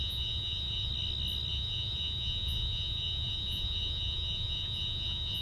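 Crickets trilling steadily, a continuous high-pitched chorus, over a low steady rumble of background noise.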